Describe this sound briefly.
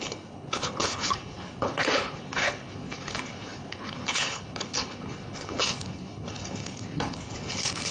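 Hands handling unboxing packaging: a cardboard box insert rustling and knocking.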